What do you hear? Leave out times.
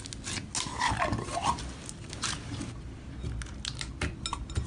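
Thick slime being pushed and peeled out of plastic tubs into a glass bowl, making sticky crackling and tearing sounds in irregular bursts with scattered clicks and pops. There are a few longer crackling stretches.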